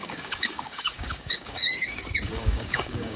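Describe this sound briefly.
A pack of African wild dogs scuffling and twittering as they attack an impala, with many short high chirps.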